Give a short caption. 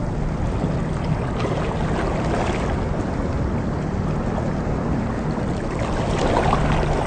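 Small waves washing against the rocks of a jetty, with a steady rush of wind and surf noise. A few sharp clicks come in the latter part.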